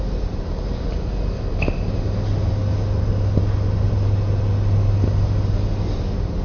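Steady low room hum, as from equipment fans or ventilation, with a few faint ticks about one and a half, three and a half and five and a half seconds in.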